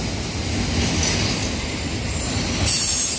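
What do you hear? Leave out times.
BNSF double-stack intermodal container train rolling past: a steady rumble of wheels on rail, with short high wheel squeals now and then and a few sharp clanks.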